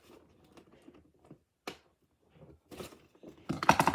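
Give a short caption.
Hands handling a boxed toy figure's cardboard-and-plastic packaging: a scatter of small clicks and taps.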